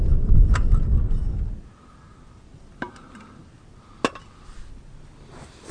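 Sharp clicks and rattles of a folding slatted aluminium camp table being put together, over a low rumble. The rumble then stops, and a few light metallic clinks follow as a mug and flask are handled on the metal tabletop, the clearest about four seconds in.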